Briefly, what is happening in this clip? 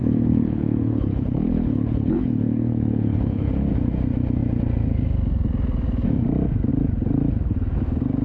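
Yamaha YZ450F's 450 cc four-stroke single-cylinder engine, first idling evenly.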